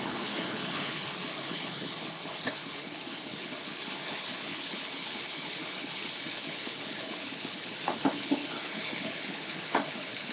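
Chana dal kebab patties shallow-frying in hot refined oil in a kadhai, a steady sizzle. A few light knocks come near the end as more patties are laid in.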